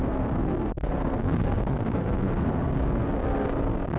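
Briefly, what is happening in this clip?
Heavy wind buffeting the microphone of a motorcycle riding at speed, over a steady engine drone; the visor is broken, so the wind blast reaches the microphone.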